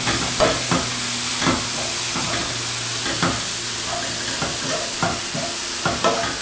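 Cabbage and rice frying in oil in a pan, a steady sizzle, while a wooden spatula stirs and scrapes through it with irregular clicking strokes; the stir-fry is kept moving constantly so that it does not burn.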